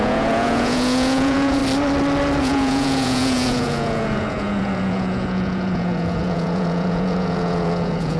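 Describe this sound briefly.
Onboard sound of a track-ridden motorcycle's engine, climbing in pitch under acceleration and dropping back as it slows, several times over. Wind rushes over the microphone in short gusts.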